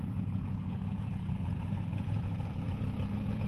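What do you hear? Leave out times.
Drag-race cars launching and accelerating hard down the strip.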